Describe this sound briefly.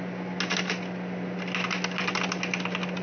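Typing on a compact Leaven mechanical keyboard.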